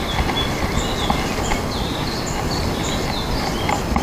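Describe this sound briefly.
Birds singing: many short chirps and warbled phrases over faint background hiss, with a few sharp clicks.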